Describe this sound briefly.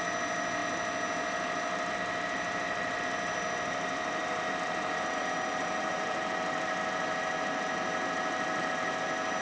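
Steady engine drone with several constant whining tones, the sound of the helicopter carrying the aerial camera.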